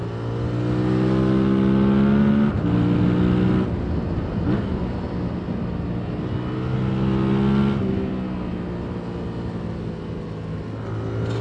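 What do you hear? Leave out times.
2021 Yamaha MT-07's 689 cc parallel-twin engine on its stock Euro 5 exhaust, heard onboard while riding.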